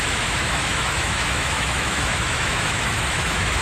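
Steady outdoor noise: an even hiss over a low, fluttering rumble, with no distinct events.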